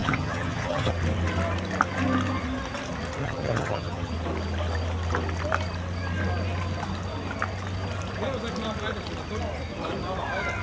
ambience at river Drava, lovely place, early sunday evening.